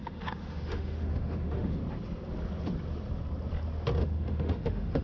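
Fishing boat's engine running with a steady low hum, wind buffeting the microphone, and a few scattered knocks on the boat.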